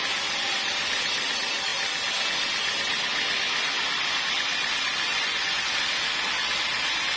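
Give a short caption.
Band sawmill blade sawing lengthwise through a bayur (wadang) log: a steady hiss of cutting over the running machine, unbroken throughout.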